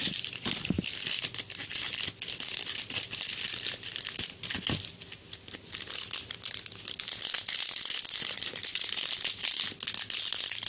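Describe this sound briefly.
Foil wrapper of a Yu-Gi-Oh! booster pack crinkling steadily as it is handled and torn open.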